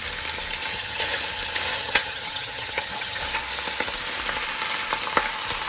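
Block of beef mince sizzling in hot olive oil in a stainless steel pot: a steady hiss with a few sharp pops and crackles.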